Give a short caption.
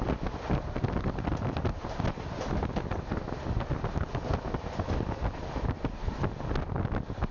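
Moving passenger express coach of the Rajdhani Express, heard from its open doorway: a steady rumble of wheels on rail with many rapid clicks over joints and points, mixed with wind.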